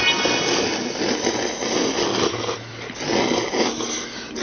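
People slurping instant cup ramyeon noodles: long, loud noisy sucking slurps, with a short break about three seconds in.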